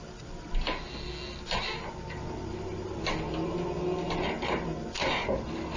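Irregular sharp knocks and bangs from the upstairs neighbours' apartment, about seven in all, coming closer together near the end.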